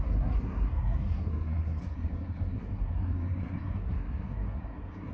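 Diesel engine of a SHACMAN garbage compactor truck idling: a steady, low, even drone.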